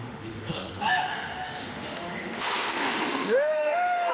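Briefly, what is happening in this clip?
Murmuring voices in a hall.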